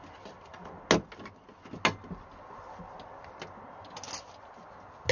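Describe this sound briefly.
Hands working plastic parts on a bare car door's inner panel.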